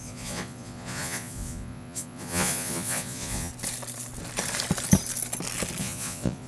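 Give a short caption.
Costume jewelry jingling and clinking as hands rummage through a plastic tub of jewelry.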